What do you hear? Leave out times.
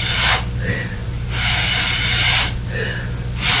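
Breath blown hard through a drinking straw onto wet acrylic pour paint.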